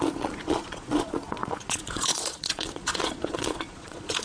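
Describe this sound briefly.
Close-up eating sounds of raw shrimp in chili sauce: wet chewing and crunching, with the thin shells crackling and tearing as they are peeled by hand, a dense run of small sharp clicks throughout.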